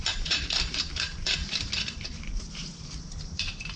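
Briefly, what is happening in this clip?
Small metal brake fittings and caps from a master cylinder kit clicking and clinking as they are handled and fitted.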